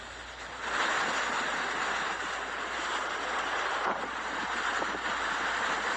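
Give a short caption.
Strong blizzard wind.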